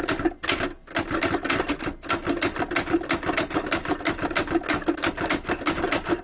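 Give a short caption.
Smith-Corona Super-Speed manual typewriter being typed on: a few separate keystrokes.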